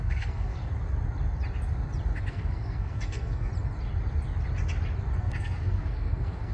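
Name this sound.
sparrow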